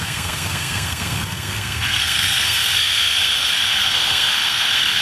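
Wind rushing over a helmet-mounted camera's microphone in wingsuit freefall at around 100 mph: a loud, steady buffeting rumble. About one and a half seconds in, a higher steady hiss joins it.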